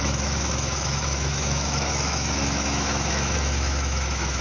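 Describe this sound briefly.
An engine runs steadily.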